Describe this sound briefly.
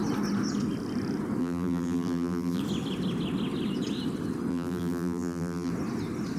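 Songbirds singing.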